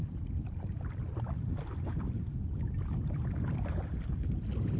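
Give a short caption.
Wind buffeting the microphone.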